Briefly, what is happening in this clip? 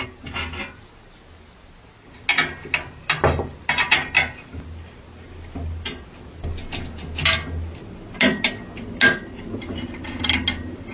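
Hand tools undoing small screws and nuts on a rusty pressed-steel Meccano toy airplane: a screwdriver and a small spanner making scattered metal clicks and scrapes.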